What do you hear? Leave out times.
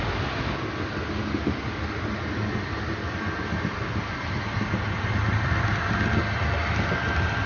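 H0-scale model trains running on the layout: a steady electric motor hum with a faint high whine, and wheels rolling over the rails.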